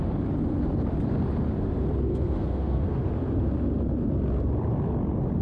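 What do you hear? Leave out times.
CH-53K King Stallion heavy-lift helicopter hovering low, its rotors and turbine engines running loudly and steadily.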